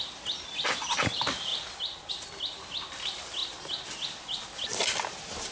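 A bird chirping in an even series of short high chirps, about three a second, stopping about two-thirds of the way through. There are scattered rustles and clicks, with a louder rustle near the end.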